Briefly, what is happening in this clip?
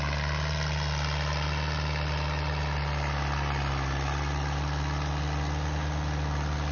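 New Holland TD80 tractor's diesel engine running steadily under load as it drives a rotary tiller through wet paddy-field mud.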